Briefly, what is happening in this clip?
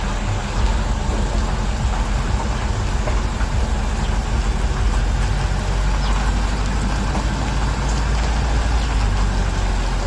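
Car driving slowly: steady low road rumble with a hiss of wind and tyre noise, and a few faint clicks.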